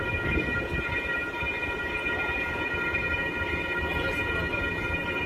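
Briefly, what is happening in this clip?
Railroad crossing warning bell ringing continuously, a steady high ringing tone over a low rumble.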